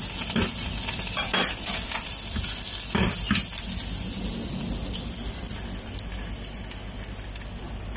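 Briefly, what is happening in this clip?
Butter sizzling as it melts in a hot frying pan, with a few sharp clicks of a spatula scraping and tapping the pan.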